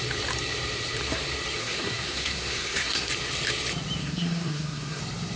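A spoon stirring a wet spice paste in a small steel bowl, heard as a few faint, soft clicks and scrapes over a quiet background.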